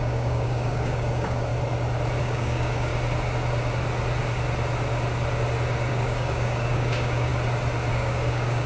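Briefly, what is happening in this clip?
Liquid helium hissing as it flows through the transfer line into the CPU cooling pot.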